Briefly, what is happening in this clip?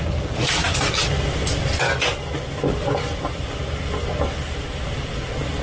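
Cookware and utensils being handled while ramyeon is cooked.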